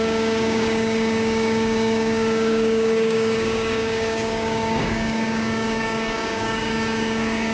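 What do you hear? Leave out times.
Hydraulic cardboard baler's electric motor and hydraulic pump running, a steady pitched hum that does not change in pitch.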